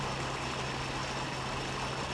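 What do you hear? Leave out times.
Steady low machine hum over a constant wash of churning water from a foaming basin at a wastewater treatment plant.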